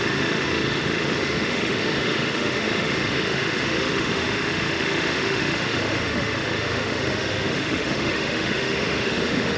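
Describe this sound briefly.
Honda Super Cub 110 Pro's small air-cooled single-cylinder four-stroke engine running at a steady, even pace, under a steady rushing noise.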